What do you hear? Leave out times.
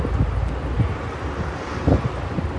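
Outdoor street noise.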